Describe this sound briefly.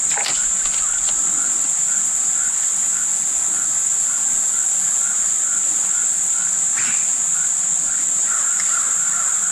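Steady, high-pitched insect chorus trilling without a break.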